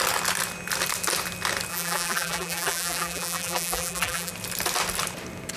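Crispy fried-chicken crust crackling and crunching as it is bitten and chewed, in irregular crisp crackles with a dense burst of crunching near the end.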